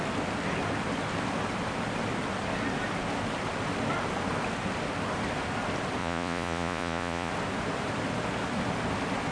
Chem. des Teppes, Aix-les-Bains, France - cascade du Sierroz
Sous le Pont Noir, pont ferroviaire qui enjambe le Sierroz au débit très moyen en cette saison.
Auvergne-Rhône-Alpes, France métropolitaine, France, July 2022